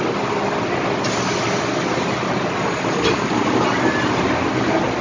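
Inside an MTR M-Train metro car under way: steady rumble of wheels and running gear. A short knock comes about halfway through, and the noise grows slightly louder after it.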